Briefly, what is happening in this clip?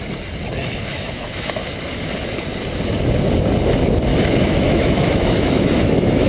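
Luge sled sliding down a groomed snow run: the runners scrape and hiss over the snow, mixed with wind rushing over the camera microphone.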